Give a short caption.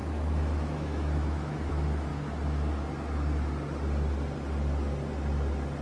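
Engine noise aboard a moving craft.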